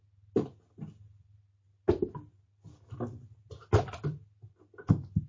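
Knocks and thumps of things being handled and put away by hand, a scattered series of sharp knocks, the loudest about two, three and a half and five seconds in, over a low steady hum.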